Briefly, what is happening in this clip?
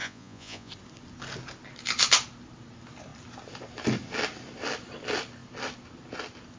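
Rye crispbread spread with roe being bitten and chewed.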